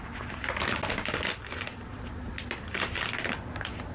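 Stiff plastic pouch of flaxseed meal crinkling and rustling as it is tipped over a bowl and handled, in irregular crackles that are thickest about a second in and again around three seconds.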